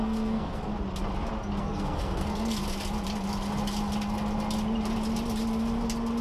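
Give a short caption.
Citroën AX rally car's four-cylinder petrol engine driven hard, heard from inside the cabin, its pitch climbing slowly and dropping back several times as it changes gear. Frequent short knocks and rattles from the car run over the engine.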